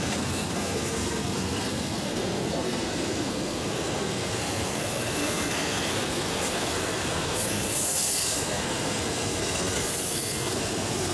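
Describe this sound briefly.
Double-stack intermodal freight cars rolling past, giving a loud, steady noise of steel wheels on rail.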